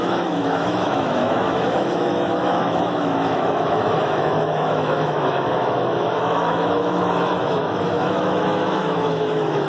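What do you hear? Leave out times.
A field of winged sprint cars racing on a dirt oval: several loud V8 engines running hard together, their pitches rising and falling over one another as the cars circle and pass.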